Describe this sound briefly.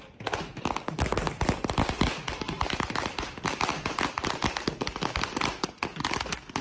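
A laid-out string of bijli bomb firecrackers going off: a rapid, unbroken crackle of many small sharp bangs.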